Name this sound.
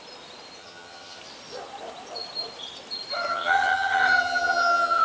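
rooster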